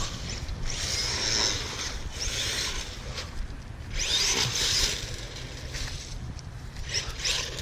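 Traxxas 1/16 E-Revo electric RC truck's motor whining up and down in repeated bursts as it is driven hard across asphalt and leaves, with tyre and rustling noise.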